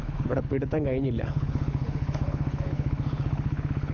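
KTM Duke 390's single-cylinder engine idling with a steady, even pulse.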